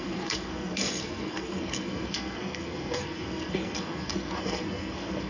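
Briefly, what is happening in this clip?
Close-miked eating sounds: wet chewing of cured pork and green peppers.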